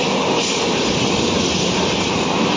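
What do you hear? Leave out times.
Electric express train with a WAP-7 locomotive.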